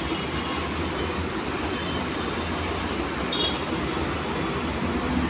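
Steady low rumble and hiss of background noise, with one faint, short, high chirp about three and a half seconds in.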